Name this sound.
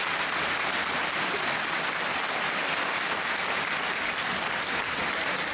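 applause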